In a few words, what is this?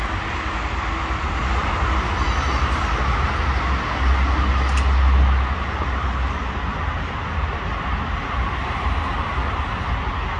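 traffic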